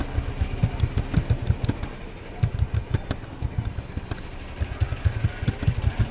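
Computer keyboard typing: irregular runs of key clicks, each with a dull thud of the keys bottoming out, pausing now and then between words.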